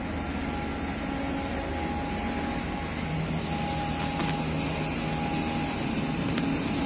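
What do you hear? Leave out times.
Motorboat engines running on a busy canal.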